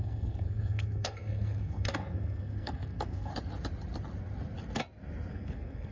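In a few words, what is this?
skateboard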